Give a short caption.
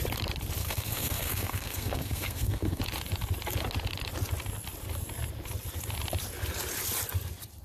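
Mountain bike being ridden, the tyres rolling over the ground with crackling and rattling.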